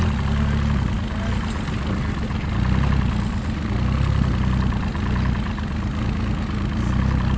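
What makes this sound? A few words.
boat engine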